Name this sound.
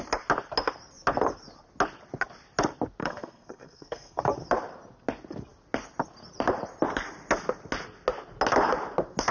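hammer on rock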